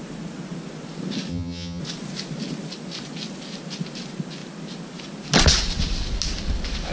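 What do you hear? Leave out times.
Compound bow shot from a tree stand.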